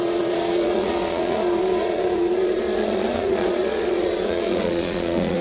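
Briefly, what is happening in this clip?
Pro Stock 4x4 pulling truck's engine held at high revs under full load during a pull, loud and steady.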